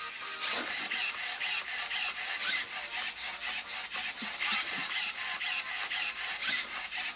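UBTECH Alpha 1S humanoid robot's servo motors whirring and buzzing in quick, jerky bursts as it dances, with a few knocks from its moving limbs and feet.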